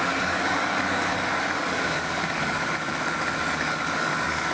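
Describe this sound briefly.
1976 Mercedes-Benz 300D's five-cylinder diesel engine idling steadily with its diesel clatter, still warming up after a cold start.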